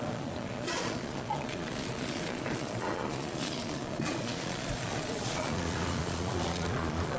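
Kitchen clatter: dishes and utensils knocking and clinking now and then over a steady low hum.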